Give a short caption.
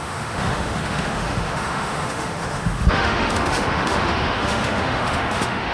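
Water spraying from the Nemo Helio Pressure Shower's handheld trigger nozzle and pattering onto grass and gravel.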